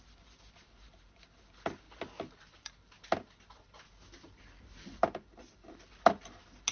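Sharp clicks and taps of small plastic and metal parts being handled: an airsoft MP5's plastic hop-up chamber being worked onto its brass inner barrel. There are about seven separate clicks at irregular intervals, the loudest about six seconds in, with a quick cluster near the end.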